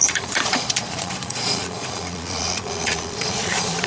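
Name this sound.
screwdriver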